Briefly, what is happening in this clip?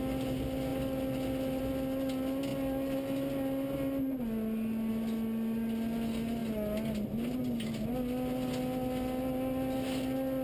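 Honda Civic Type-R rally car's four-cylinder engine running hard at high revs, heard from inside the cabin. The pitch drops sharply and climbs back several times as the driver changes gear, over a steady rush of tyre and gravel noise.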